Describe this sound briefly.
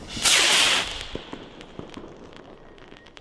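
Gold crackle-tail fireworks rockets going off.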